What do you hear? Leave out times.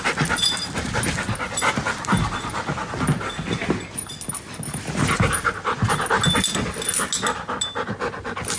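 Giant schnauzer panting while being rubbed and handled, with her fur rustling and scuffing against hands close to the microphone.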